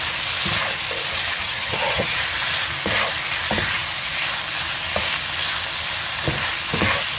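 Squid and vegetables sizzling in a frying pan over medium heat while the gochujang seasoning is stirred in, with irregular scrapes and clicks of the spoon against the pan every half second or so.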